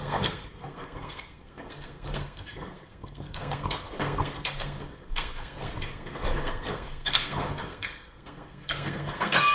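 Tubing cutter being turned around copper pipe, its cutting wheel rasping against the copper in repeated uneven strokes. Near the end comes a short metallic ring as the cut pipe breaks loose.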